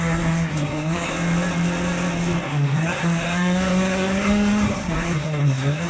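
Rally car's engine heard from inside the cabin, running hard at high revs. Its note rises and falls with throttle and gear changes, with a sharp drop about five seconds in.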